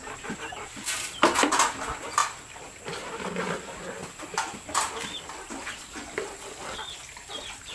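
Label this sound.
piglet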